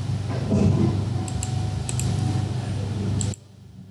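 Computer mouse clicking several times, mostly in quick pairs, over a low room hum, with a thump under a second in. The sound cuts off abruptly about three and a half seconds in.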